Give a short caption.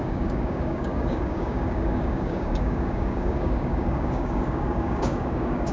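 Steady airliner cabin noise in cruise: a constant low rush of airflow and jet engines with a steady hum underneath, and a few faint ticks.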